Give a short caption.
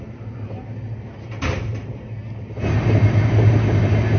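A passenger train running, heard from on board: a steady rumble of wheels on the track with a low hum.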